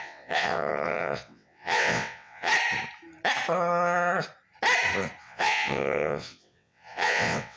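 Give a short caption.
Staffordshire bull terrier "talking".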